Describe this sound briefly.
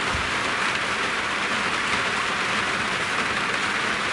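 Steady rain heard from inside.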